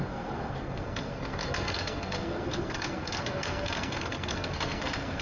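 Wheeled luggage rattling over a tiled floor as it passes close by: a rapid, irregular clatter of clicks that starts about a second in and fades out near the end, over a steady hall hum.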